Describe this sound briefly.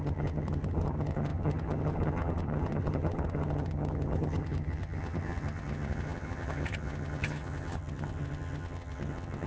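Trane XL20i heat pump's outdoor unit running in cooling on its low stage (about 1.5 tons): the condenser fan's discharge air gives a loud, steady rumble and buffets the microphone.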